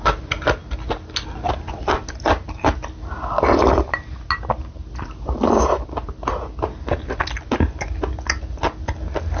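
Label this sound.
eating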